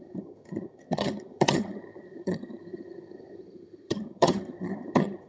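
Silicone pop-it fidget toy having its bubbles pressed one by one with a finger: irregular popping clicks, about eight, a few louder than the rest.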